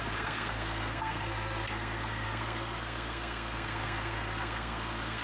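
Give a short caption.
JCB 3DX backhoe loader's diesel engine running steadily while its backhoe bucket digs into broken rock, with several bursts of rock scraping and clattering against the steel bucket.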